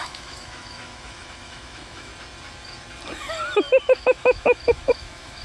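A voice gives a rapid run of about eight short, pitched yelp-like notes, about six a second, beginning about three and a half seconds in after a short rising note. These notes are the loudest sound.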